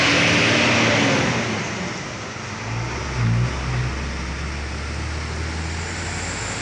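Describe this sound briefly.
Buses and trucks driving past one after another, their diesel engines running under load, with a horn sounding.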